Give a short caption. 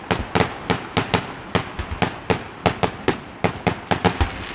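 Aerial fireworks shells bursting in a display, heard from a distance as sharp pops rather than deep booms.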